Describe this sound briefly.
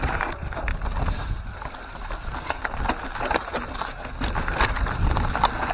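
Mountain bike descending rocky singletrack: tyres crunching over stones and gravel, with the bike rattling and many sharp knocks as it hits rocks.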